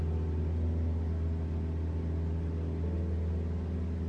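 Steady drone of a Cessna 172's piston engine and propeller heard from inside the cabin in cruise flight, a deep, even hum over a noise haze.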